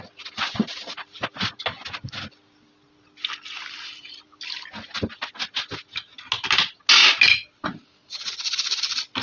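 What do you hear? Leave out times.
Small steel pistol parts clicking and clinking as they are handled.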